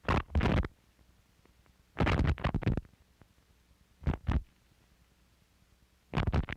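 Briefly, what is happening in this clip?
Harsh noise recording.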